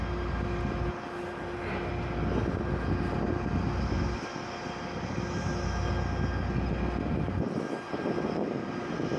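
A diesel-hauled train passing: a steady engine drone with rumbling and clattering wheel and rail noise.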